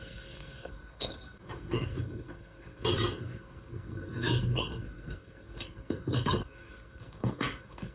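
Intermittent clatter of dishes and utensils, a light knock or clink every second or so.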